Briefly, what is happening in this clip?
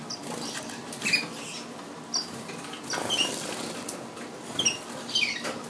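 Cordon-bleu finch pecking at greens and egg in a plastic dish, making faint clicks and taps.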